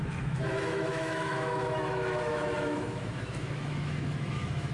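MARC commuter train's horn sounding one long blast of several tones at once, its pitch sagging slightly, starting about half a second in and stopping around three seconds. Under it and after it, the train rumbles over the crossing.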